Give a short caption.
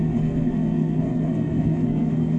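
Fendt 818 Vario tractor's six-cylinder diesel engine running steadily under load while pulling a plough, heard from inside the cab as a constant drone.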